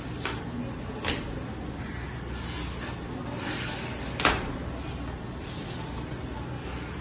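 A few sharp snaps and slaps from a karate kata being performed: the movements of strikes and stances. The loudest comes about four and a half seconds in. A steady low hum runs beneath.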